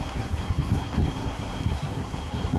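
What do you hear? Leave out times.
Wind buffeting the microphone.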